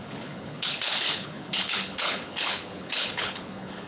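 Aluminium telescoping ladder being extended, its sections clacking as they slide and lock: a quick run of about ten sharp clacks, starting about a second in and ending shortly before the end.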